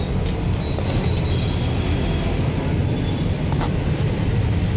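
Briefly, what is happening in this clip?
Steady low background rumble, with a couple of light clicks as a steel plate scoops cooked rice into a foil-lined parcel bag.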